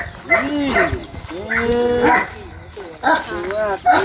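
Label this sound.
dog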